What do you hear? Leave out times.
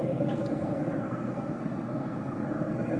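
Steady rushing hum of a Traeger Timberline pellet grill running at temperature, its fan and fire going. A few faint knocks come as slabs of spareribs are laid on the steel grates.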